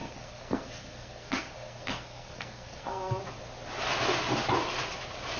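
Hands handling gear: a few scattered light clicks and taps, then rustling as items are rummaged in a cardboard box about four seconds in.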